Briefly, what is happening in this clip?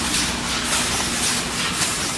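Automatic snack bag-packaging machines running: a continuous mechanical clatter of many quick, irregular clicks over a low hum.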